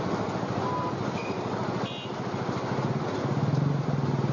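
Motor vehicle engines running in heavy rain, over a steady hiss of rain. An engine grows louder about three-quarters of the way through.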